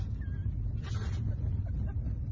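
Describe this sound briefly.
Steady low road rumble inside a moving car, broken by a few short noisy bursts.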